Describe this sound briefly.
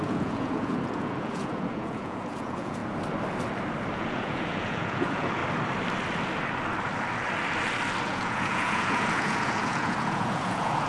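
Road traffic on a city street.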